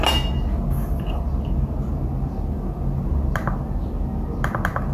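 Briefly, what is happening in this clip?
A few light clicks and taps of hard objects over a low room hum.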